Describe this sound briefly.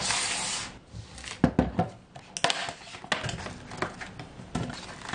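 Kitchen prep handling sounds: scattered knocks, clicks and clatter as a clear plastic blender jar is set down and handled and banana pieces are dropped into it, with two short stretches of steady hiss.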